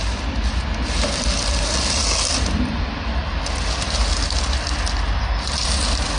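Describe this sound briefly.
Dry fallen leaves crackling and rustling under the tyres of a Traxxas TRX-4 G500 scale RC crawler as it creeps over the forest floor, its electric motor faintly whining up and down.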